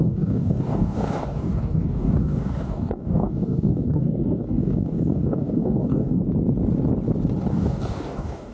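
Wind buffeting a helmet-mounted camera's microphone while skiing downhill, a loud low rumble with the hiss of skis on packed snow and a couple of sharp clicks. It drops off markedly about eight and a half seconds in as the skier slows.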